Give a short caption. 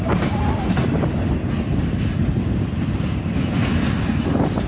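Double-stack freight train's container well cars rolling past: a loud, steady rumble of steel wheels on rail, with occasional knocks.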